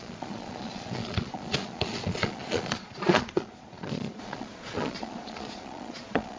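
Soft rustling, scraping and clicking handling sounds, irregular and scattered, with the loudest scrape about three seconds in, over a faint steady hum.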